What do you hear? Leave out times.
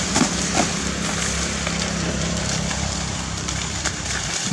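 Leaves and twigs rustling as a baby monkey hangs and clambers in a leafy tree.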